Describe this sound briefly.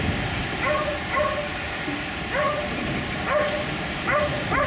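A dog barking, about nine short barks at uneven intervals, some in quick pairs, over a low steady rumble.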